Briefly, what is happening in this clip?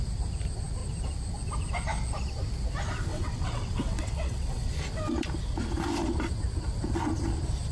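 Chickens clucking now and then over a steady low rumble.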